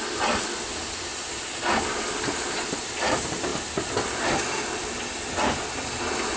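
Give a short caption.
LNER B12 steam locomotive 8572 working toward and past.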